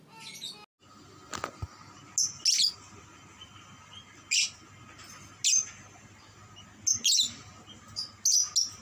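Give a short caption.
Young Fischer's lovebird giving short high chirps.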